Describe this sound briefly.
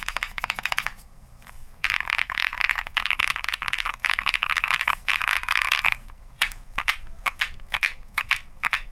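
Fast typing on a modded Monsgeek M1W mechanical keyboard. It has lubed Gateron Baby Raccoon linear switches, a polycarbonate plate, case, plate and PE foam, a tape mod, and Keychron cherry-profile keycaps.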